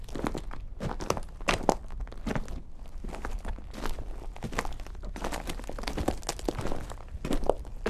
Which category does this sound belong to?
Sound effects > Human sounds and actions